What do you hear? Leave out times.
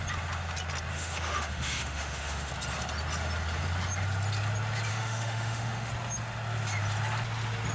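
Diesel engine of a small crawler bulldozer running steadily.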